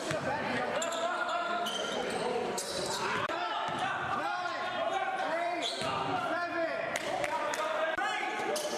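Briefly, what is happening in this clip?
Basketball bouncing on a gym floor during play, with many short thuds, over voices in a reverberant large hall.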